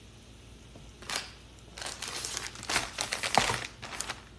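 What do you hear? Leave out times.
Drink being mixed in a glass beer mug full of ice.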